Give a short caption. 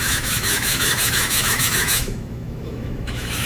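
Pencil scratching across drawing paper as broad, dark lines are shaded with a long-sharpened pencil. First come three short strokes.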